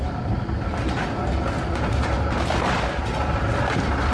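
Hand pallet jack loaded with stacked plastic produce crates being rolled out of a walk-in cooler: a steady rolling rumble with scattered clicks and rattles, and a brief louder noise about three seconds in.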